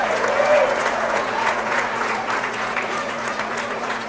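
Small crowd applauding, many hands clapping together, slowly thinning out toward the end.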